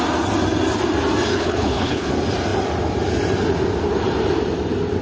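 Aircraft engines running, a loud, steady noise with no breaks.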